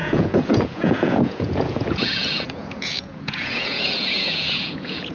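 Spinning reel being cranked to retrieve line, with a few sharp knocks from handling the rod and reel in the first second and a half.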